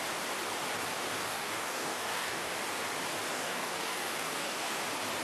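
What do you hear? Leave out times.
Fast, clear stream rushing over boulders in a rocky riverbed: a steady, loud rush of water with no breaks.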